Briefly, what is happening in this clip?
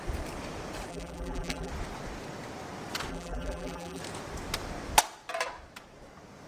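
Outdoor street ambience with a low rumbling wind-like noise and a few sharp taps, such as an umbrella tip or shoes on pavement.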